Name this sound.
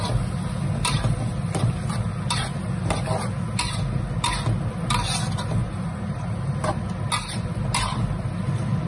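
wok stirring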